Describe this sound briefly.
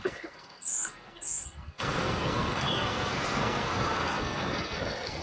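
Road traffic and bus engines at a busy highway roadside.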